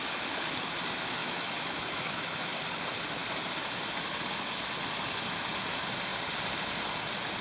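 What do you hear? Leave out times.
Steady rush of flowing water from a stream, an even hiss that does not change.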